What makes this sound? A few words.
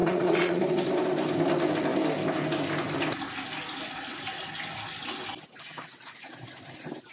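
water tap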